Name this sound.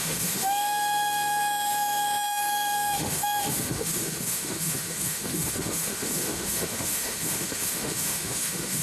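steam locomotive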